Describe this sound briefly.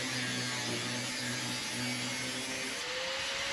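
Angle grinder with a cutoff wheel cutting through the Jeep TJ's rusted rear-corner sheet metal, its motor pitch sagging and recovering under load.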